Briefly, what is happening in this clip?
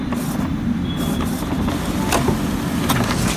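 Epson L385 inkjet printer running a nozzle check print.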